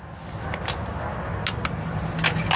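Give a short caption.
Ratchet and socket extension working a spark plug down in its well on the engine head.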